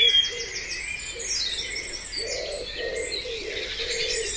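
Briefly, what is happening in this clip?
Dawn chorus of many birds singing at once.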